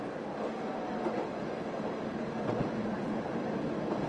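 Kanto Railway KiHa 350 diesel railcar running along the line, heard from inside the cab: a steady running noise of engine and wheels on rail, with a couple of faint clacks as the wheels pass rail joints.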